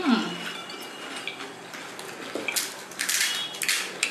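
Eating fuchka: crisp, hollow puri shells cracking and crunching with chewing, as short sharp crackles that cluster in the second half. A brief falling hum of a voice comes near the start.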